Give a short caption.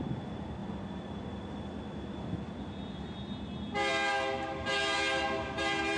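Diesel freight locomotive's multi-tone air horn sounding a series of blasts, about seven in all.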